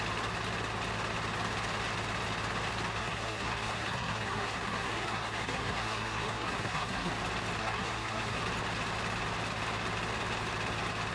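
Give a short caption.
Heavy engine running steadily at constant speed, a continuous low hum that does not change.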